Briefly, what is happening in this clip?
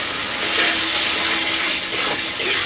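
Spice paste frying in freshly added ghee in a metal kadai, sizzling throughout, with a spatula repeatedly stirring and scraping against the pan.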